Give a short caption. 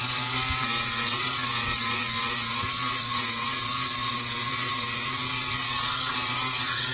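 Makita 18 V cordless angle grinder running steadily with a disc pressed against a steel plough mouldboard, stripping the paint off.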